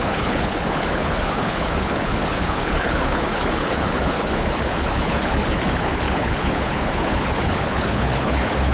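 A shallow river running over a rocky bed: a steady rushing hiss, with a low rumble coming in near the end.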